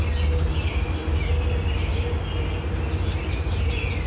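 Birds chirping: repeated short high chirps with a couple of falling calls, over a low steady rumble.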